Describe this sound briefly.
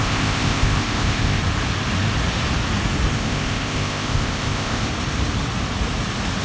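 Surf breaking on a reef and washing over the shore, a steady rushing hiss, with wind buffeting the microphone as a fluttering low rumble.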